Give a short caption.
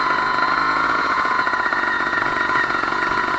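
Sherco 290 single-cylinder two-stroke trials motorcycle engine running under way, heard from on board.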